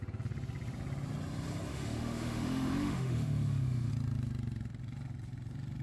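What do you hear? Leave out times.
Small off-road vehicle engine running, starting abruptly.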